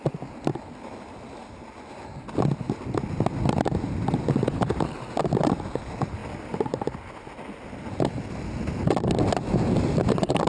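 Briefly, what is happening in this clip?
Wind buffeting the camera's microphone in uneven gusts.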